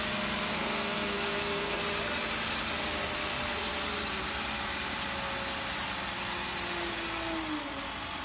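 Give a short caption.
Ponsse forwarder's diesel engine running under load as the eight-wheeled machine drives up a trailer ramp, with a whine that slowly shifts in pitch.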